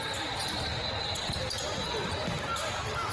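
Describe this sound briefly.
Basketball game on a hardwood court: a ball dribbling and sneakers squeaking over the steady din of a busy gym.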